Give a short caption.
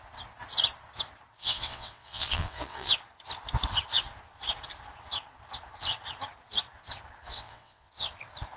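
Small birds chirping, many short high calls overlapping in a continuous chorus, with a few low thumps.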